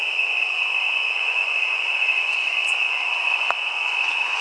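Crickets trilling steadily in one continuous high note, with a single sharp click about three and a half seconds in.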